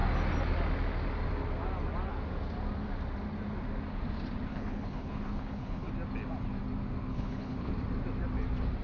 頭城鎮新建里, Yilan County - At the roadside
Fishing in the stream, Traffic Sound
Sony PCM D50+ Soundman OKM II
26 July 2014, ~18:00